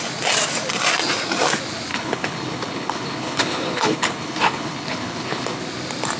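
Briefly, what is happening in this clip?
Knife cutting through a crisp toasted hot sandwich: irregular crunches and crackles of the toasted crust, with scattered sharp clicks.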